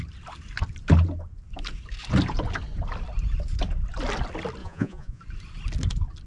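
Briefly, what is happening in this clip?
Small outrigger boat at sea: wind rumbling on the microphone and water slapping against the wooden hull, with irregular sharp knocks against the boat.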